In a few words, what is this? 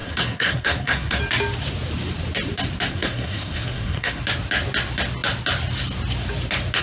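spoon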